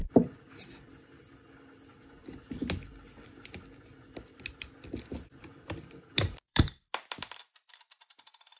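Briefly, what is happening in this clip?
Small metal clicks, taps and rustling as a jammed stainless steel watch bezel is worked off a Tag Heuer Kirium case held in a case vise, using a looped strap.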